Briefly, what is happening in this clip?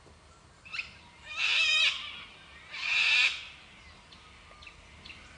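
White-winged choughs calling: harsh, rasping calls.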